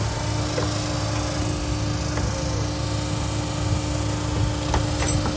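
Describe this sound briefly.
Diesel engine of a New Way rear-loader garbage truck running steadily at raised revs, with scattered knocks and bangs of trash carts against the hopper.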